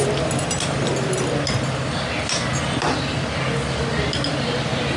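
A few light clicks and taps of a basting brush and utensil against a cast-iron dosa tawa while it is greased, over a steady low hum.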